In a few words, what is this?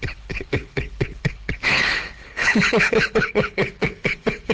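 laughter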